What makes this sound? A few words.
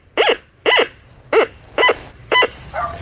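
metal detector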